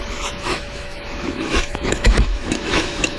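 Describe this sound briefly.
Shaved ice dusted with matcha powder being bitten and chewed up close, with dense, irregular crunching, while a spoon scrapes and scoops through the ice in the dish.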